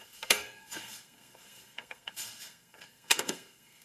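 Sharp plastic clicks from a Pie Face game as its crank handle is turned, with a louder cluster of snaps a little past three seconds in.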